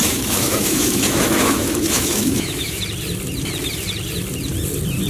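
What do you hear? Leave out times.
Crunching rustle of crushed cornflake and breadcrumb coating being pressed onto chicken drumsticks by gloved hands.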